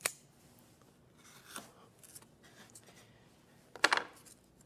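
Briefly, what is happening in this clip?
Double-sided carpet tape being worked off its roll and cut with a knife.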